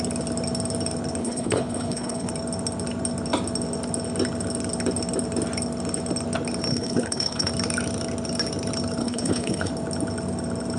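Metal spoon stirring sugar into hot water in a glass mason jar, clinking and scraping against the glass at irregular intervals, with one sharper clink about one and a half seconds in.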